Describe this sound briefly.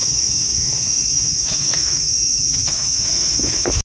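Steady, high-pitched chorus of insects shrilling without a break, with a few short rustles of dry leaf litter being handled.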